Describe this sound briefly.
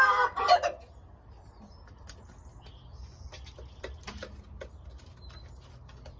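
Backyard chickens.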